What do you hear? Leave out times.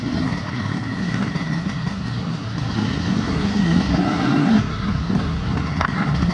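Dirt bike engine running along a rough trail, its revs rising and falling with the throttle.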